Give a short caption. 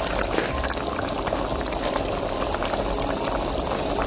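Thick marinara sauce with meatballs simmering in an enamelled pot, bubbling and popping with a dense run of small pops.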